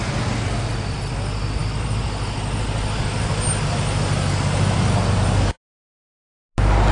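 A line of cars and SUVs driving slowly past at low speed, a steady low engine hum with tyre noise on asphalt. The sound cuts out completely for about a second near the end, then comes back louder as a closer vehicle passes.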